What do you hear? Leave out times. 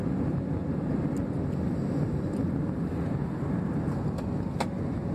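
Steady cabin noise of a jet airliner in flight: the low, even rush of its engines and the airflow over the fuselage, heard from a passenger seat inside the cabin.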